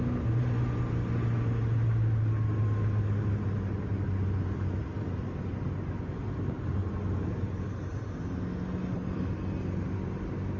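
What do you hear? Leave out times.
1993 Toyota Starlet EP81's four-cylinder engine heard from inside the cabin, accelerating up through the gears.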